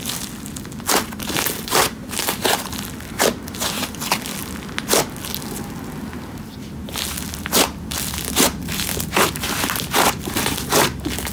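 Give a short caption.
Dusty pink butter slime being kneaded, pressed and fluffed by hand, giving off irregular sharp crackling pops and clicks, the slime's sizzles. A few brief quieter stretches fall between the runs of pops.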